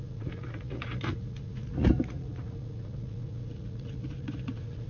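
Small taps and clicks of a plastic coil-trimming tool being fitted to the coil cores and handled on a CB radio's circuit board, with a heavier knock about two seconds in. A steady low electrical hum runs underneath.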